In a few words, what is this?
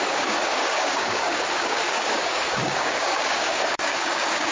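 stream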